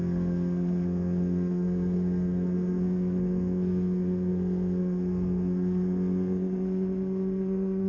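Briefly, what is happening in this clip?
Honda CB500 parallel-twin racing motorcycle engine at high revs, heard onboard with wind rush.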